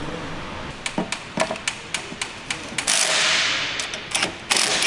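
A few metal clinks and taps as engine mount parts are handled, then a cordless impact wrench running in two short bursts, about three seconds in and again near the end, driving an engine mount bolt.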